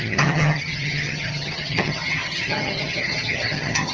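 Busy restaurant kitchen ambience: a steady hiss with indistinct voices in the background and a sharp metallic clank near the end.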